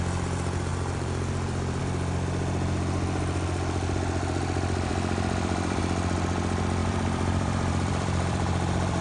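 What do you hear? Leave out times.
Carlton 7015TRX stump grinder's 66 hp Deutz turbo diesel engine running steadily.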